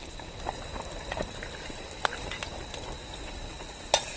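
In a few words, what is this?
frying onion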